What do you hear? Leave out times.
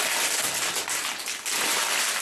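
Clear plastic bags full of small LEGO pieces crinkling and rustling as they are handled and set down on a wooden table, with irregular crackles throughout.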